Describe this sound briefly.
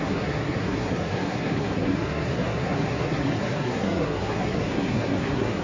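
Ocean surf breaking and washing up the beach on an incoming tide: a steady, unbroken rush of waves.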